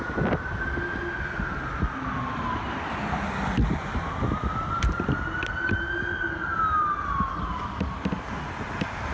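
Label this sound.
siren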